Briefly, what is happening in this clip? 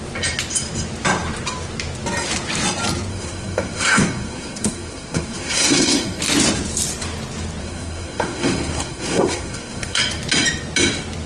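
Bricks being handled and set into a wood stove's firebox.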